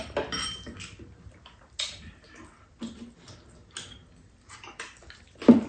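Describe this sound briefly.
Two people eating udon noodles: scattered clicks of chopsticks against ceramic bowls and a pan.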